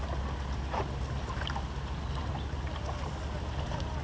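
Steady low hum of a boat's motor, with scattered light clicks and a sharper click near the end.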